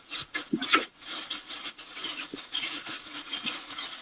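Chicken pieces sizzling and bubbling faintly in a pan on high heat, a steady patter of small irregular crackles as the meat cooks in the liquid it has released.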